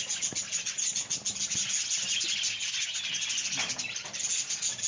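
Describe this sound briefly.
A colony of budgerigars chattering and chirping together in a dense, continuous high twitter.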